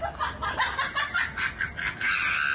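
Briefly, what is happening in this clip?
A person's voice in quick shrill bursts.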